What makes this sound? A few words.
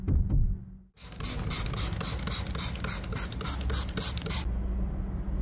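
spray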